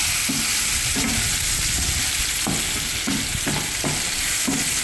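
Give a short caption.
Onions and garlic sizzling in oil in a non-stick frying pan.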